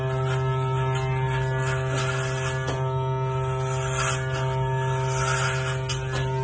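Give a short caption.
Electric hair clippers running with a steady, unbroken buzz as they are passed over a closely shaved scalp.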